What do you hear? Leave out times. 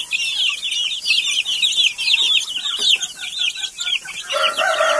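A flock of month-old chicks peeping nonstop in rapid, high cheeps.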